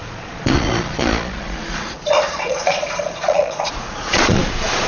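Ceramic plates and dishes being set down on a table: two sharp clinks about half a second apart, a faint wavering squeak in the middle, and a louder clunk with a short ring near the end.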